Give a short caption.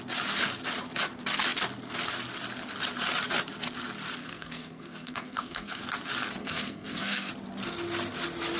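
Thin plastic bag being handled: quiet, irregular crinkling and rustling with sharp crackles as the film is folded, gathered and pulled tight.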